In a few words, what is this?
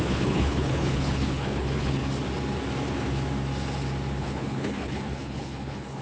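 boat engine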